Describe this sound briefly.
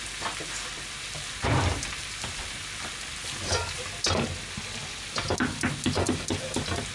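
Hiroshima-style okonomiyaki sizzling steadily in a pan, with scattered clicks and knocks of a utensil against the pan.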